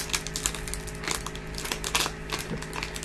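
Wrapper of a hockey card pack crinkling in the hands as it is handled to open it, a run of irregular soft crackles.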